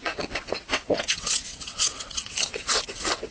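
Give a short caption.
Close-miked eating of a whole roast chicken: chewing, biting and tearing the meat apart, heard as dense, irregular wet clicks and crackles with a few dull thumps.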